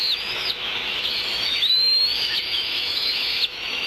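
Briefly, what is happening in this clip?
Wild songbirds singing in the surrounding trees.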